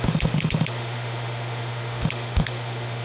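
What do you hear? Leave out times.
Taps on a smartphone's touchscreen keyboard.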